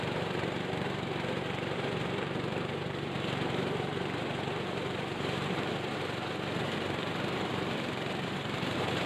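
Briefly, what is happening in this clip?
Motor-driven power corn sheller running steadily under load, with a low engine hum beneath dense mechanical clatter, as ears of corn are fed through it and shelled.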